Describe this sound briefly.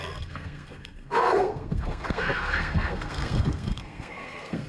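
Rod-and-reel fight with a heavy spinning reel under load: the reel is worked and the rod handled against a hooked amberjack, with wind noise on the microphone.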